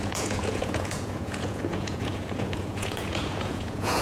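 Examination gloves being pulled on over the hands: faint, scattered small clicks and crinkles of the glove material.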